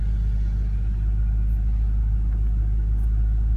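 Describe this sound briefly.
BMW M5 F10's 4.4-litre twin-turbo V8 idling steadily, a low hum heard from inside the cabin.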